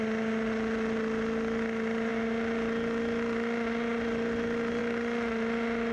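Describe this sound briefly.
HPI Baja 5B SS's small two-stroke petrol engine running at a steady pitch under the onboard camera.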